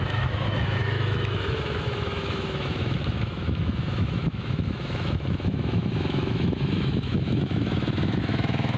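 A small engine running steadily, with a dense, fast-pulsing low sound that holds level throughout.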